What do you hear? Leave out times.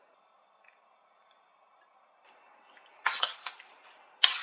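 Spoons knocking and clinking against a wooden bowl and small ceramic dishes as tomato salad is served: a dozen or so separate sharp taps and clinks.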